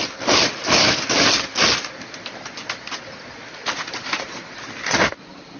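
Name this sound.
broom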